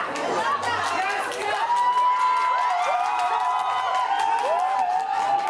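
Heated shouting match in Korean: several people yelling over one another in a crowded room, one voice holding a long, loud yell through the middle.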